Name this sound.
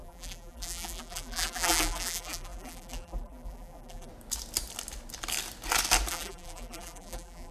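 card pack wrapper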